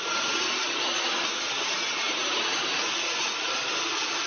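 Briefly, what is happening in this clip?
DeWalt D745 table saw ripping a strip of half-inch plywood.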